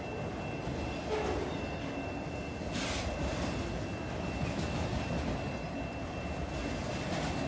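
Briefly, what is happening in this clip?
Freight train of autorack cars rolling past, a steady rumble of steel wheels on rail with clickety-clack over the rail joints and a couple of sharper clanks.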